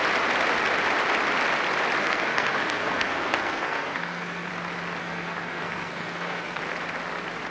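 A large audience applauding, strong at first and gradually fading over the second half.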